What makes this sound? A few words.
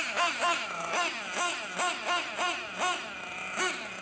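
nitro RC engine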